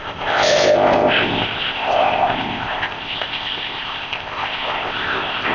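African elephant calling: a loud roar about half a second in, lasting about a second, followed by quieter, lower calls around two seconds in.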